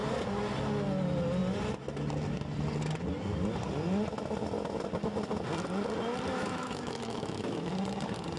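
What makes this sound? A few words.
race car engine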